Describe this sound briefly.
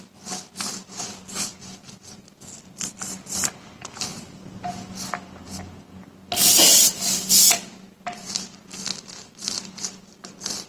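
Small hand ink roller rolled back and forth in quick rasping strokes while applying white ink for printing.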